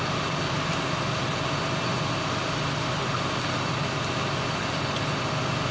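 A boat's onboard engine running steadily: an even, low drone with a hum that does not change.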